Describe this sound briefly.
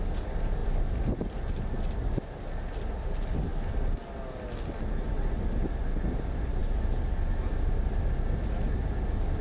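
Steady low rumble of a ship's engines while the ship is under way, mixed with wind buffeting the microphone, and a faint machinery hum over it.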